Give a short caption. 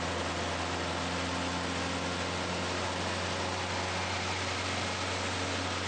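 Single-engine Cessna's engine and propeller droning steadily as heard inside the cabin.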